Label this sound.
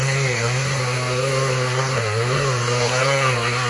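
buggy engine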